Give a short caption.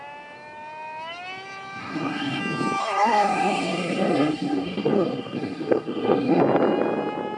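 A Turnigy 2836 brushless motor (3700 kV, on 3S) spins the propeller of a small electric RC plane in flight with a high, siren-like whine.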